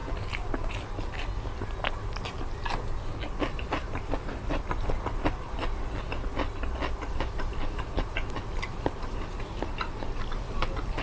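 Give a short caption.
Close-up eating sounds: chewing and biting with small crunches and mouth clicks as rice, fish and raw vegetables are eaten by hand.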